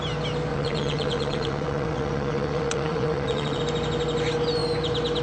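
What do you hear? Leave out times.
Steady mechanical hum of an engine running at the dock.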